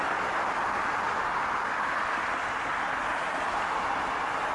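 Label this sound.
storm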